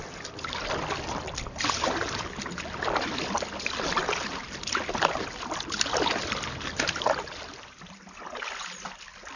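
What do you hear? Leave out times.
River water splashing and gurgling around a packraft in a stream of short, irregular splashes.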